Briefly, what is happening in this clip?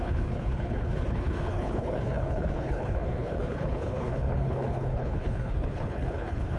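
2016 Yamaha YZF-R1M being ridden at road speed: a steady, loud rush of ride noise with the engine's note running underneath, swelling a few times.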